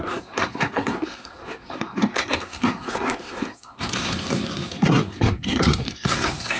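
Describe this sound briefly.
Plastic packaging and parts being handled.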